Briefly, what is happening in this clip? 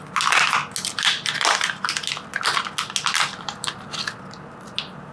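Small motor-kit parts and their packaging being handled on a bench: a scattered series of sharp clicks and light rattles.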